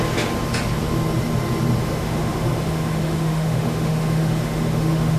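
SMW elevator car travelling down its shaft: a few short clicks near the start, then a steady low hum that grows slightly louder near the end.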